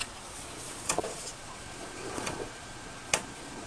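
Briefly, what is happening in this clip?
Light, irregular clicks and taps of small plywood window frames being handled and pressed into place on a hardboard work board, about half a dozen in all, over a steady low hiss.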